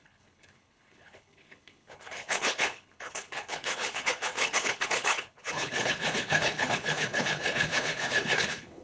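Hand sanding of a 3D-printed plastic helmet visor: quick back-and-forth scraping strokes. They start about one and a half seconds in and stop briefly about halfway through before starting again.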